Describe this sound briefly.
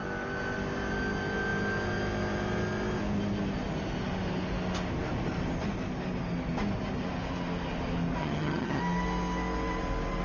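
Turbocharged Ford Fiesta EcoBoost race car engine at full throttle, heard from inside the stripped cabin: the pitch climbs through each gear and drops back at several upshifts.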